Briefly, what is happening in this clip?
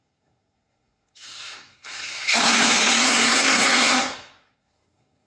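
Cordless drill driving into the new 2x4 wood window framing.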